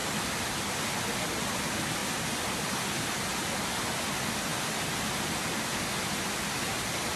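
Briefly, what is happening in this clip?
Waterfall: a steady rush of falling water, unchanging throughout.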